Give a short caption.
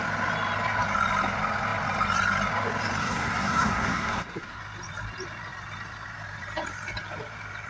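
Diesel engine of a JCB backhoe loader running steadily.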